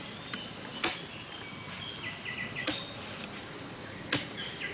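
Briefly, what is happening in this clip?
A large knife chopping into giant taro corms and stalks.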